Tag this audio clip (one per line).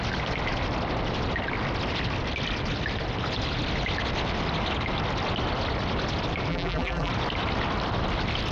dungeon
cavern
cave
Halloween
bats
scary